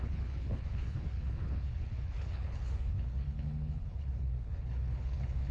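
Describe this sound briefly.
Wind buffeting the microphone over a Jeep Wrangler's engine running at crawling speed as it climbs a rock slab.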